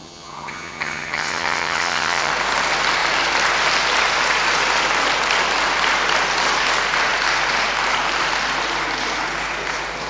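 Audience applauding, starting about half a second in, holding steady, then easing off near the end.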